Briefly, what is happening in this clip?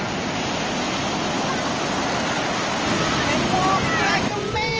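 Ocean surf breaking and washing in, a steady loud rush of white water.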